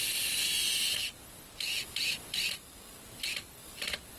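Cordless drill motor whining steadily for about a second, then stopping and giving about five short bursts of the trigger, as it drives screws into the wooden egg door of a chicken coop.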